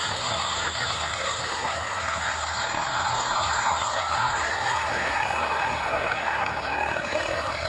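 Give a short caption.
Farmtrac 60 tractor's diesel engine running steadily as the tractor works across the field, fading slightly as it draws away.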